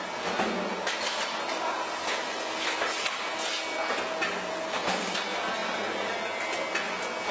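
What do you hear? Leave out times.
Automatic sandpaper disc cutting press running: a steady machine hum with many sharp clattering knocks at uneven intervals, amid general factory noise.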